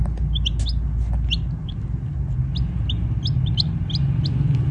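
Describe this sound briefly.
Baby chicks peeping.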